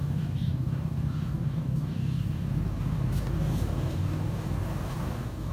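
Low, steady engine rumble, a little louder around the middle and easing off toward the end.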